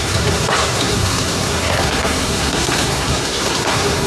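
Battered pieces sizzling as they shallow-fry in hot oil in a non-stick pan, with a few light clicks of metal tongs against the pan as the pieces are turned.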